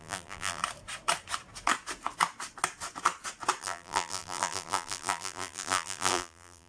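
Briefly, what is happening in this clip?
Scissors cutting open a cardboard mailer envelope.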